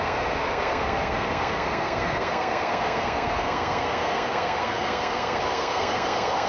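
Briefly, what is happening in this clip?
Coupled E5 and E6 series Shinkansen train running past along the platform track: a steady rush of wheels on rail that builds.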